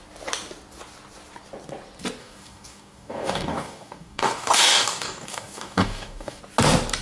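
An ISSC MSR .22 semi-automatic rifle being loaded. Faint handling clicks come first, then a single loud metallic clack about four seconds in as the magazine is seated. Near the end come three more sharp, loud clacks of the rifle's action being worked.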